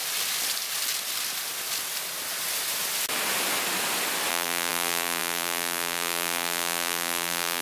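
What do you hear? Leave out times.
Muddy floodwater from an overflowing arroyo rushing down a street and surging around parked cars' wheels.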